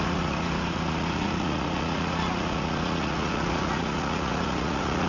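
An engine running steadily at an even speed: a constant drone that doesn't change in pitch.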